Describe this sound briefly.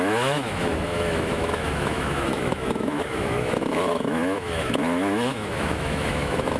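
2001 Honda CR250's two-stroke single-cylinder engine, fitted with a Steahly 10 oz flywheel weight, revving up and down over and over as the bike is ridden along a trail.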